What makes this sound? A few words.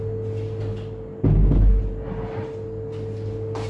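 thump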